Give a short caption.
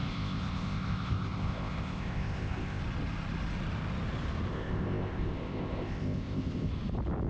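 Motorcycle riding along at road speed: its engine runs with a steady hum under heavy wind rush on the microphone.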